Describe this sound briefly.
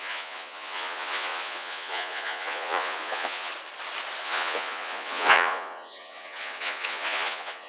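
Plastic trash bags crinkling and rustling as they are handled and shifted among cardboard in a dumpster, in irregular bursts with a few sharp clicks.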